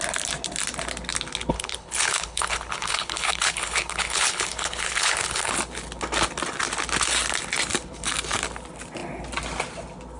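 Foil wrapper of an Upper Deck hockey card pack crinkling and tearing as it is ripped open by hand, a dense run of crackles that dies down near the end as the cards are slid out.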